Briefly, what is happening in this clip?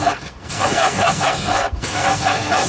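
Graco airless paint sprayer hissing in repeated passes, with a steady tone in the hiss, cutting off sharply each time the trigger is released.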